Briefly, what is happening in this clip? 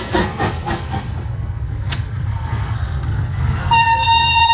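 Steam locomotive approaching.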